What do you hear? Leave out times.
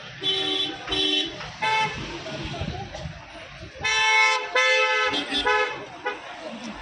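Vehicle horns honking in busy street traffic.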